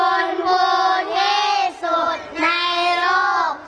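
Young children singing together in unison, in three drawn-out phrases with short breaks between them.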